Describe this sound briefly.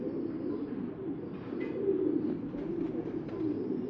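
Black pouter pigeons cooing, low coos overlapping one another without a break.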